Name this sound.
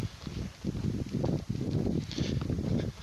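footsteps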